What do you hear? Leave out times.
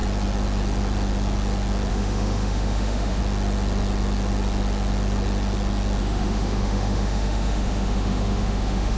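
Steady low hum with an even hiss underneath, unchanging throughout: the background noise of the recording setup.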